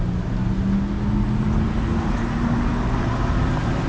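City street traffic at an intersection: a vehicle's engine runs and rises slowly in pitch as it pulls away, over a steady low traffic rumble.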